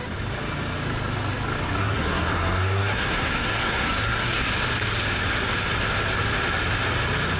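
Bajaj Pulsar single-cylinder motorcycle engine running at low speed, its note rising over the first few seconds, as the bike rides through floodwater over a causeway. Water splashes up from the wheels and hisses around the bike.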